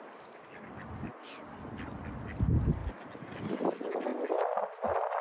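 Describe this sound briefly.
Mallard ducks quacking on and off, with a few short low rumbles in between.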